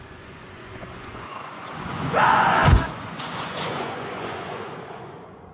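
A car driving in fast, its noise swelling louder, then a loud crash about two and a half seconds in. After the crash the car's noise dies away.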